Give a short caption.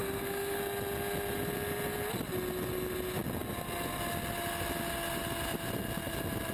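Yamaha R6 sport bike's inline-four engine running at steady cruising speed.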